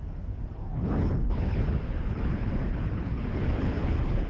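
Air rushing over the microphone of a camera on a flying paraglider, a steady wind roar that grows louder about a second in.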